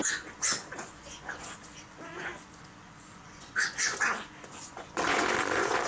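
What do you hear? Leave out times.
Puppy growling and yapping in several short outbursts.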